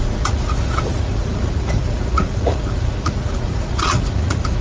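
Small sharp clicks and taps of a screwdriver, screws and a metal plate being handled while the plate is fitted to a record player chassis. There are about a dozen irregular ticks, with one louder click about three and a half seconds in.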